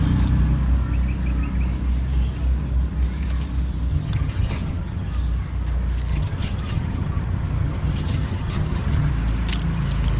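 Outdoor ambience with a steady low rumble, scattered light rustling and clicks of a kitten pawing through dry leaves and plants, and a quick run of four high bird chirps about half a second in. A single sharp click stands out near the end.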